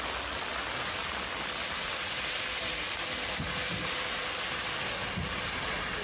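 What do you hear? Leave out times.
Rain falling steadily and splashing on a wet street and a fabric stall canopy, growing a little louder.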